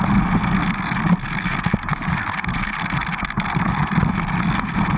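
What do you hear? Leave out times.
Skis sliding and scraping over snow, with rumbling wind noise on the action camera's microphone.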